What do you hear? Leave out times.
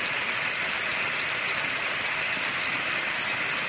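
HO-scale Märklin model trains running on the layout's track: a steady rolling rattle of metal wheels on rails.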